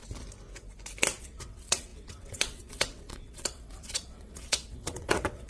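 Tough outer leaves being snapped off a fresh artichoke by hand: a series of short, crisp snaps, about one every half second to second.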